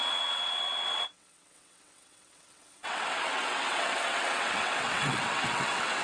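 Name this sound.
applause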